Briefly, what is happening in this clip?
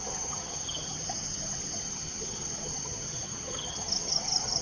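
Steady chorus of insects in grassland.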